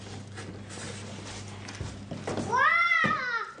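Cardboard box and its packing rustling and scraping as a toddler rummages inside it, then a young child's brief high-pitched call, rising and falling, about two seconds in.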